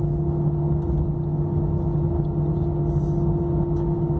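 Aeroplane engines droning steadily: a constant low hum carrying a couple of steady tones, with no change in pitch or level.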